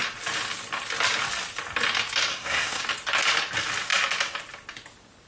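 Roasted peanuts rattling and their papery skins rustling on a plastic tray as hands rub them back and forth to loosen the skins. It comes in repeated strokes that die away about four and a half seconds in, with one more short rustle near the end.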